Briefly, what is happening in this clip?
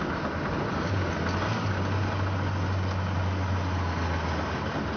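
Mk1 Ford Escort driving, heard from inside the cabin: engine drone and road and tyre noise with body rattles. The engine note changes a few times along the way.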